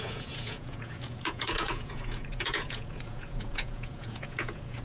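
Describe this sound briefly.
Metal spoons and chopsticks clicking and clinking against bowls and dishes while eating.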